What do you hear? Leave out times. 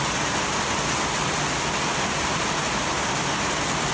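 Heavy rain pouring steadily onto dense foliage and a corrugated roof, with runoff streaming off the roof's edge.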